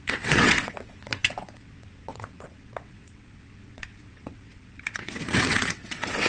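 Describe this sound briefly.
Crinkling and rustling as raisins are handled and scattered by hand over sliced apples in cake batter, coming in irregular bursts with three louder clusters.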